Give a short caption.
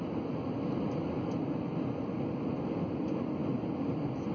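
Steady cabin noise of an Airbus A320 in flight, heard from a window seat over the wing: the engines and the rush of air past the fuselage as an even, low rumble. A few faint ticks sound over it.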